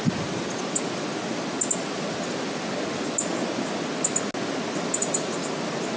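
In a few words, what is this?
river water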